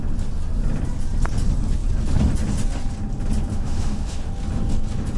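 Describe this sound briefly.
Inside the cabin of a MAZ-215 articulated city bus under way: a steady low rumble of engine and road noise.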